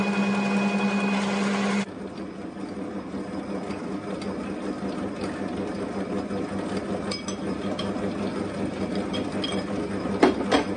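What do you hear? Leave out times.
South Bend lathe running under power, a steady hum with a high whine in it, while the parallel thread is chased.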